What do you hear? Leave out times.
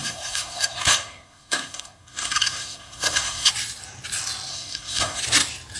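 Small kitchen knife peeling an apple by hand: a run of short, irregular scraping strokes as the blade cuts through the skin.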